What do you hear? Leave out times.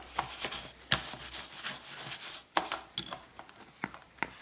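Bristle boot shine brush scrubbing mink oil into a leather knife sheath, working it into the stitching holes.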